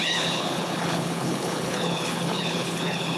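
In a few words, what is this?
animal call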